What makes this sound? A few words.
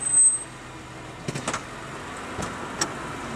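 car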